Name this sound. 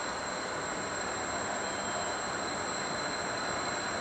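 freight train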